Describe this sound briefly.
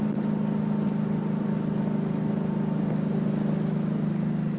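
A 1966 Chevelle SS pro street car's engine, heard from inside the cabin, running with a steady drone at highway cruise.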